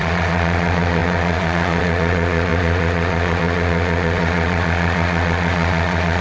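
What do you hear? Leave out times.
Miniplane Top 80 paramotor's two-stroke engine and propeller running steadily under power.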